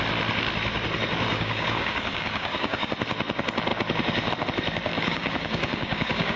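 Helicopter hovering low over a river while its suspended bucket scoops water, the engine and rotor running loud and steady with a fast rhythmic rotor beat of several pulses a second that becomes more pronounced about halfway through.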